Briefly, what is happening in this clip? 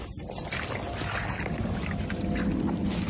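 Footsteps of rubber boots wading through mud and shallow water, sloshing and squelching at a walking pace.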